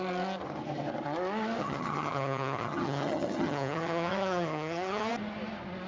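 Mitsubishi Lancer Evo 6's turbocharged four-cylinder engine at full race pace, its revs climbing and dropping several times through gear changes and lifts, then holding steady near the end, with tyres squealing around the middle.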